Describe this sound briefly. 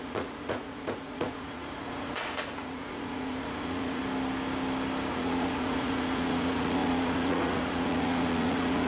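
Hammer blows on a disc harrow bearing hub as its dust cap is driven out.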